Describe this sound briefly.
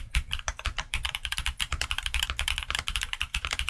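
Fast, continuous typing on a Portico 68 Black Label mechanical keyboard fitted with KPRepublic Black Cherry Pie (BCP) linear Franken switches and Domikey Snake Chaser keycaps: a dense run of key presses with only a few brief breaks.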